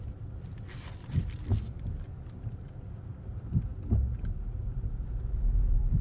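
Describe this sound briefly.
Car heard from inside the cabin.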